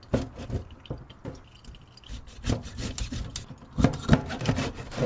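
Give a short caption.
Water running from a kitchen tap into a stainless-steel sink while fish is rinsed.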